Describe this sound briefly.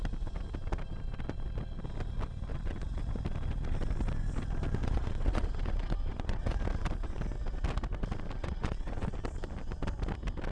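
Wind buffeting the microphone of a sunglass camera on a moving motorcycle, a steady rumbling rush with the motorcycle's engine running underneath.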